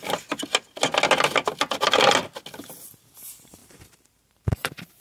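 Rapid clicking and clattering of hard plastic and metal as the airbag control module is handled and worked down onto its mounting studs under the dash. A single sharp knock follows near the end.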